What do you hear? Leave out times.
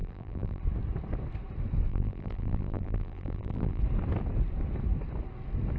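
Heavy wind buffeting and road rumble on a bicycle-mounted camera's microphone while riding in a group on the road.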